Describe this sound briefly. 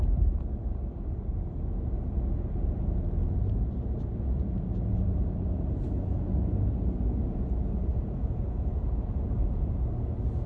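Road noise inside a moving car: a steady low rumble of engine and tyres.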